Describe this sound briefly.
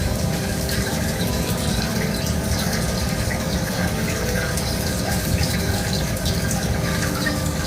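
Reef aquarium water trickling and dripping steadily, with small scattered drips and a few faint steady tones underneath.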